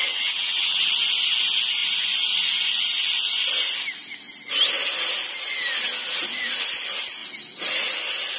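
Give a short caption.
High-speed air-turbine dental handpiece whining as its burr cuts away excess dentine around the access opening of an extracted upper front tooth.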